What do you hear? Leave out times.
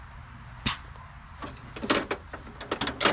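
Metal clicks and clinks from a steel round-baler spring and hand tools being handled.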